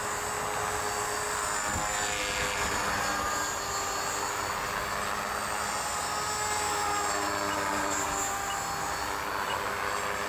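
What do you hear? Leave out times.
Electric 450-size RC helicopter (HK-450 PRO V2) flying aerobatic manoeuvres.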